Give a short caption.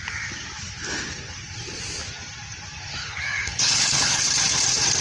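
Outdoor ambience: a steady low engine hum with a few short bird calls.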